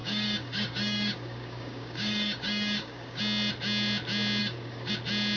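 Motorola Android phone's vibration motor buzzing out Morse code in long and short pulses at 10 words per minute: the start signal (dash-dot-dash-dot-dash), then the letters M, O and R of the preview word "Morse".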